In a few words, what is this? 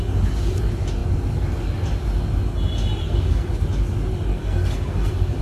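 background noise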